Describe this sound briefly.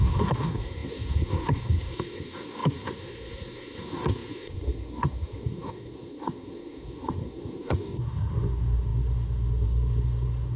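Kitchen knife chopping winter melon on a plastic cutting board.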